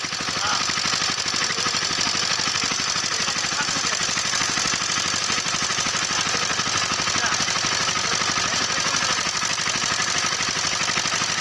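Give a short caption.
Walk-behind power tiller's engine running steadily at rest, with a rapid, even knocking beat.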